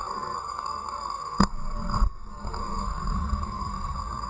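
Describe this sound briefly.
Muffled underwater sound picked up by a camera in its waterproof housing.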